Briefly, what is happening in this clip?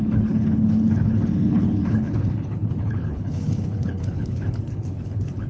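Engine and road noise of a moving vehicle heard inside its cabin: a continuous low drone.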